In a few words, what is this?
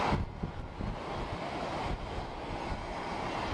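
jet engine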